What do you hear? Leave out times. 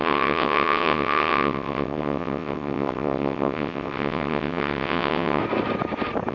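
Steady rush of wind and tyre noise from a bicycle riding along a paved road, with a thin high whine running through it that wavers slightly in pitch.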